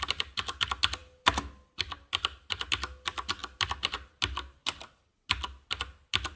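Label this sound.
LEGO bricks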